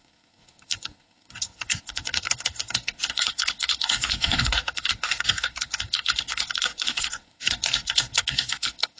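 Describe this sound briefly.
Typing on a Redragon mechanical gaming keyboard.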